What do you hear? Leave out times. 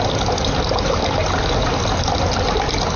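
Water trickling and splashing steadily in a small stream.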